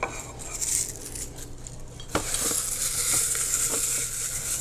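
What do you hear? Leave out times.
Herb scissors snipping lemon verbena sprigs, a run of small clicks and crisp leaf rustles.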